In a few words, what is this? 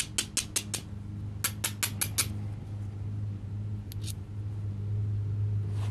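stone abrading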